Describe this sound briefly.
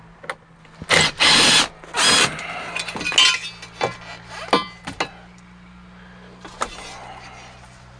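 Interior trim panels and fittings in a truck cab being pried, pulled and handled, heard as several short bursts of clatter and scraping over a low steady hum.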